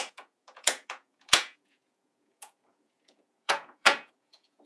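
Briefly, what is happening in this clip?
Small magnetic balls clicking and snapping together as blocks of them are pressed into place.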